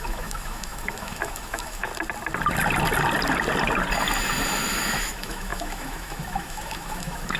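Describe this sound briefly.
Scuba regulator breathing recorded underwater.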